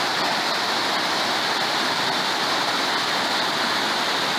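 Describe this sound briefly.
Large river waterfall: a heavy volume of water pouring over a rock ledge into a foaming pool, a loud, steady rush that does not change.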